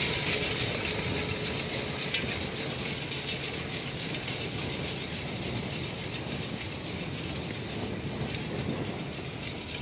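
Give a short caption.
Walk-behind chain trencher running, its engine going steadily while the digging chain churns through gravel and soil.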